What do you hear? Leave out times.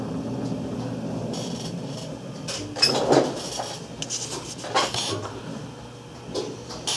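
Dell Precision 360 desktop tower's cooling fans whirring steadily, heard close up.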